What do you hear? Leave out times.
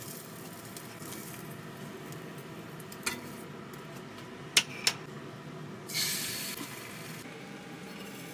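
Egg frying in oil in a nonstick wok, sizzling steadily and surging louder a few times, while a spatula scrapes and taps against the pan with scattered sharp clicks.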